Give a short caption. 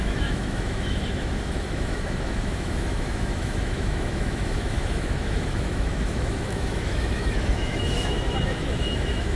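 Passenger coaches of an express train rolling slowly past on the next track, with a steady low rumble of wheels on rails. The train is slowing after an emergency chain pull.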